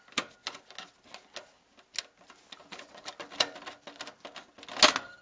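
Screwdriver working a screw against the steel expansion-slot bracket of a desktop PC case: a run of irregular metallic clicks and scrapes, the loudest about five seconds in. The screw is not catching because the card's bracket is not yet seated properly.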